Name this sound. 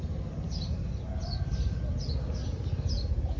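bird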